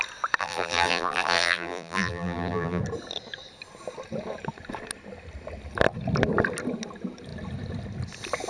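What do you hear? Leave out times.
Sea water sloshing and gurgling around the camera at the surface.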